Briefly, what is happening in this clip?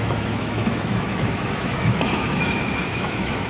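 A steady mechanical hum with a few sharp clicks.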